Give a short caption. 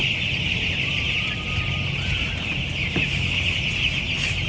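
A large flock of 15-day-old broiler chicks peeping all at once, a dense, steady high chatter of countless overlapping calls. Under it runs the steady low hum of the poultry house's ventilation fans.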